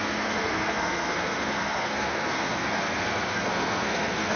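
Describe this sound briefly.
Peanut peeling machine running, a steady mechanical whir from its motor and blower.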